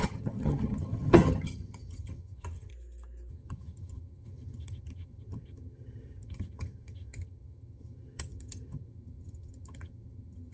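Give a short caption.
Clicks, taps and scrapes of hands and a screwdriver working a circuit board, prying at glued-on parts.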